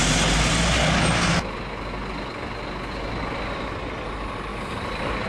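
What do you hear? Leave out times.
Scania truck on the road: steady engine and road noise.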